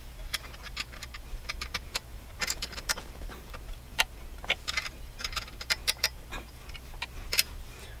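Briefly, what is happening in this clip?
Irregular small metallic clicks and taps of an Allen key being worked in a tight screw on a scroll saw's metal lower blade holder, over a low steady hum.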